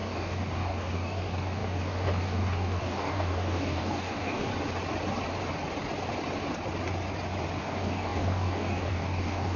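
A shallow river running over rocks: a steady rush of water, with a low rumble underneath.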